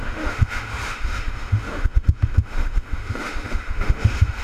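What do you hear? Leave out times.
KTM 250 XC two-stroke dirt bike engine racing, its pitch rising and falling as the throttle is worked, over a constant run of short low thumps.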